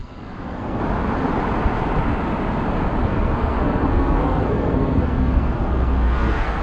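Road traffic: a steady rush of cars passing on the road below, with gusts of wind rumbling on the microphone. The noise swells up about half a second in.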